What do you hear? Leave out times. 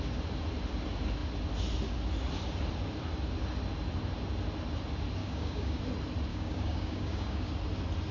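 Steady low hum of a stationary SMRT C151B metro train, its ventilation and onboard equipment running while it stands at the platform with the doors open.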